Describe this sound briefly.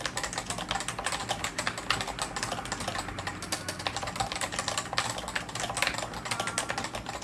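Continuous fast typing on a CM Storm Novatouch TKL keyboard with Topre capacitive switches and PBT keycaps: a dense, unbroken run of keystrokes that starts a moment in.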